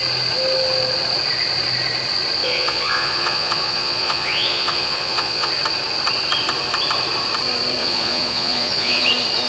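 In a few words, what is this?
insects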